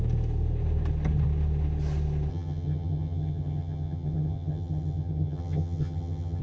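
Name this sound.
car engine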